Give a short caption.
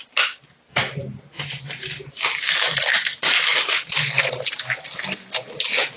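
Panini Contenders hockey card pack wrapper being torn open and crinkled by hand.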